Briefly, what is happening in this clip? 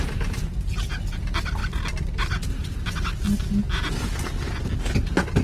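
Freshly landed yellow perch flopping on the ice, a run of irregular wet slaps and taps.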